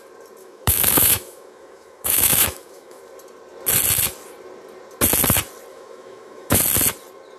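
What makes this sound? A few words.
welding arc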